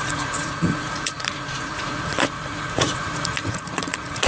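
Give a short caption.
Small flush cutters snipping and prying at a GoPro's plastic back housing: scattered small clicks and snaps.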